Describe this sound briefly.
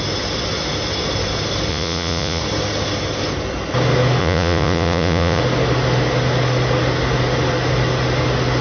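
A CNC lathe making a finish-turning pass, its spindle and drives giving a steady machine hum with faint high whines.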